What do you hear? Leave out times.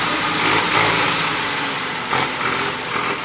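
Farm tractor engines running hard in a race, the engine note stepping up and down in pitch as they accelerate.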